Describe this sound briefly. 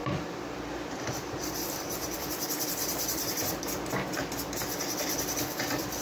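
Freshly soldered amplifier circuit board being scrubbed clean.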